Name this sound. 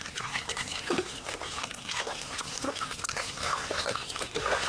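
water splashing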